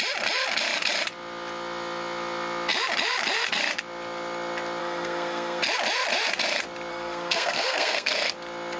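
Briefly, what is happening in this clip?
Impact wrench hammering the axle-shaft-to-hub nuts tight, one nut after another.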